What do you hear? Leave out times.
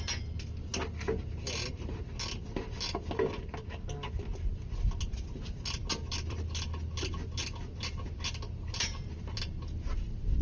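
A hand ratchet clicking rapidly as the exhaust hanger bolt is turned, with a few sharper metal knocks along the way.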